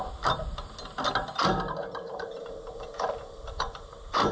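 Cordless DeWalt driver with a socket extension working a bolt loose on a mower, its motor running steadily for about two seconds amid metallic clanks and knocks. The two loudest knocks come about one and a half seconds in and near the end.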